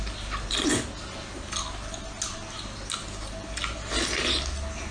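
Close-up mouth sounds of biting and chewing into a whole cooked octopus, with a series of sharp smacking clicks spaced less than a second apart.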